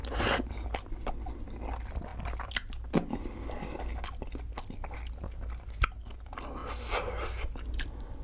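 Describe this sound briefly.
Close-miked eating: noodles slurped up in long pulls, and a large grilled sausage bitten into and chewed, with many sharp bite and chew sounds.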